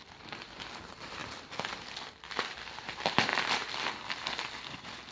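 Plastic bubble wrap crinkling and crackling as it is handled and pulled off a wrapped item, in an irregular run that is loudest a little past the middle.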